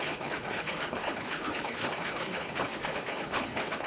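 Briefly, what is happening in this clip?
Mechanical clock ticking, a fast and even train of light ticks.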